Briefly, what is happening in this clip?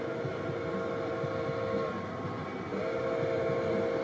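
A G-scale model steam locomotive's sound system blowing a chime steam whistle: long, long, short, long (the grade-crossing signal).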